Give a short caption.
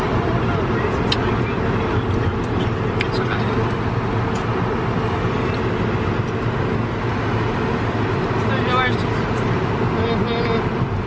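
Steady road and engine noise inside a moving car's cabin, with faint talk now and then.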